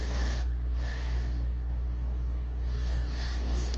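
Steady low hum with three soft breaths close to the microphone: one at the start, one about a second in, and one near the end.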